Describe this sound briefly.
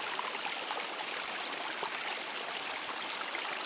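Mountain creek running down a rocky slope: a steady, even rush and splash of water over stones.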